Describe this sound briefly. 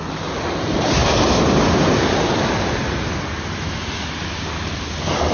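Surf breaking on a shingle beach.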